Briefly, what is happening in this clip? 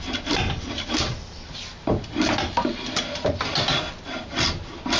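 Drawknife pulled through an Osage orange bow stave clamped in a shaving horse, roughing out the bow: a series of short, uneven scraping strokes as shavings are peeled off the wood.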